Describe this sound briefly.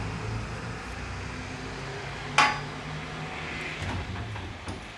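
A few sharp metal knocks as a monotube shock absorber is fitted up through a truck's front coil spring.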